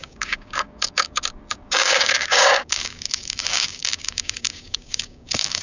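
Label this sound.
crushing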